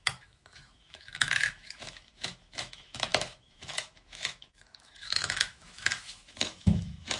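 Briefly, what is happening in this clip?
Close-up crunching of a dry lump of edible earth (chalk and clay) being bitten and chewed: runs of sharp, crisp crunches and crackles, a few bites at a time with short pauses between.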